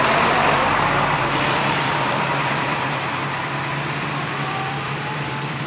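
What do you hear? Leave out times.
Fire truck's engine running as the truck pulls away and drives off, a steady engine drone that slowly fades as it gets farther away.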